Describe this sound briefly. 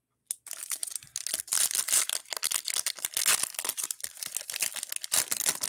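Foil wrapper of a Panini NBA Hoops trading-card pack crinkling and tearing as it is ripped open by hand.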